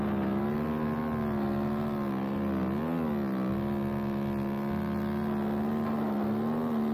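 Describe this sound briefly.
Snow bike's dirt-bike engine running under throttle through deep powder, its note wavering up and down.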